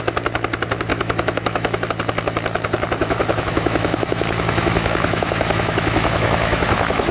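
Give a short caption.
Bell 212 helicopter hovering low and settling to land.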